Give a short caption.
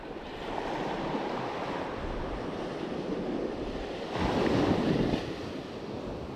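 Small ocean waves breaking and washing up a sandy beach, with wind buffeting the microphone.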